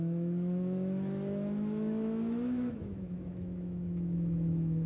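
Turbocharged Honda H22 four-cylinder engine of a Prelude, heard from inside the cabin, pulling with its pitch climbing steadily. About three seconds in the pitch falls away quickly and the loudness dips briefly. The engine then holds a steady note.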